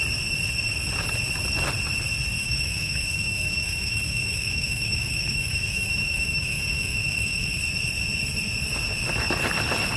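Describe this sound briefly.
Steady high-pitched insect drone in the forest, one unbroken tone with overtones. A few faint brief rustles, like dry leaves being disturbed, come and go under it.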